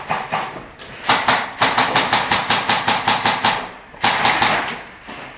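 Airsoft electric rifles firing full-auto bursts, a rapid clatter of about seven shots a second: one burst ends about a second in, a longer one follows for over two seconds, then a short burst about four seconds in.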